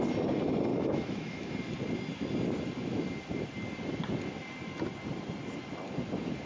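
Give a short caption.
Twin-turbofan engines of a Cessna CitationJet CJ3 business jet at taxi power.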